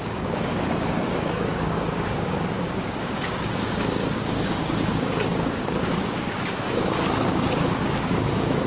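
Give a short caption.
Saen Saep canal passenger boat's diesel engine running with a low drone as the boat moves along the canal, over churning water.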